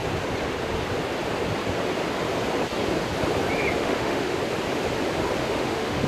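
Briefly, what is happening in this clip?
Surf breaking along a sandy beach, a steady, even rushing wash.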